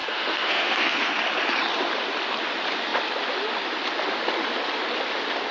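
Steady wash of swimming-pool water, with light splashing from a child swimming freestyle.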